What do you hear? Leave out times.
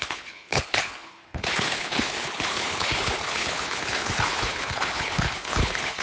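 Strings of firecrackers (bakuchiku) going off in rapid runs of sharp cracks.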